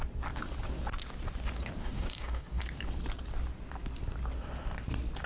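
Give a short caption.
Close-miked eating sounds: chewing a mouthful of chicken 65 fried rice, with irregular wet smacks and clicks of the mouth and the hand scooping rice from the plate.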